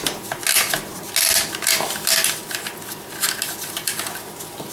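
Magazine cap of a Remington 870 Express pump shotgun being unscrewed by hand, a string of irregular sharp clicks as the cap turns over its retainer detents.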